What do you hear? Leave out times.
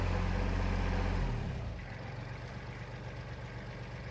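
Tractor engine running while its front loader handles a log, the engine note shifting in steps as the hydraulics take load.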